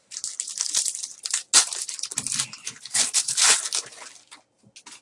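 Foil trading-card pack crinkling and tearing as it is ripped open, then the cards inside sliding against each other as they are handled. The crackling is irregular and dense for about four seconds, then fades to a few faint ticks.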